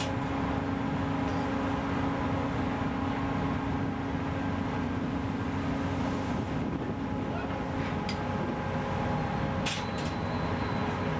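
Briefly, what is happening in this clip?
Research vessel's machinery running steadily on the aft deck: a loud, even drone of several steady hum tones over a low rumble.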